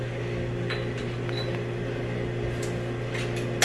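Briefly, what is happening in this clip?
Café room tone: a steady electrical hum from running appliances.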